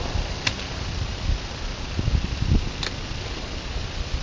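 The echo of a shotgun shot dies away at the start, then there is a quiet background with two faint, sharp clicks and a couple of low bumps.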